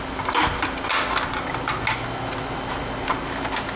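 A few faint, sharp clicks and taps of hard plastic toy parts being handled, the clearest about half a second and a second in, as a wing of a 1984 Hasbro G.I. Joe Cobra Rattler is set into its fuselage.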